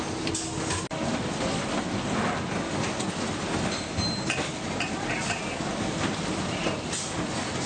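Steady din of stator production machinery running on a factory floor, with scattered clicks and clatter. A steady hum stops abruptly at a cut about a second in.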